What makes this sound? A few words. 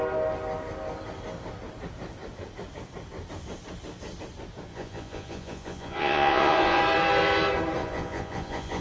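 train horn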